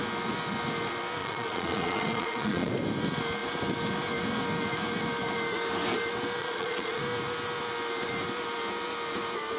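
Cat 304E mini excavator running steadily as it works its bucket: a diesel engine with a whine from the hydraulics held at one pitch.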